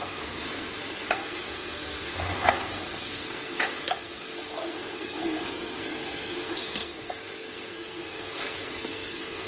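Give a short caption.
Oil heating in an iron kadai over a gas burner.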